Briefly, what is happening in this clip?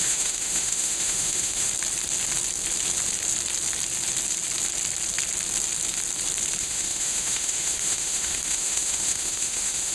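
Heavy monsoon rain pouring down in a steady, dense hiss.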